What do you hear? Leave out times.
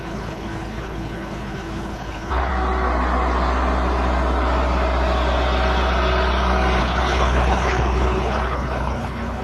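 Kubota tractor's diesel engine running steadily.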